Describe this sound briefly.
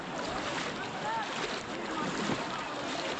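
Water sloshing and splashing as many people wade through a shallow pond, with scattered shouts and calls from the crowd over it.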